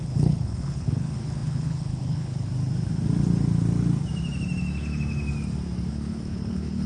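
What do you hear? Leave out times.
A small engine runs steadily nearby with a low, even drone.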